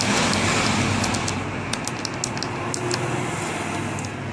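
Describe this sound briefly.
Small scratching clicks of a razor blade scraping a track clean on an LCD panel's flex cable, over background traffic noise that swells and fades.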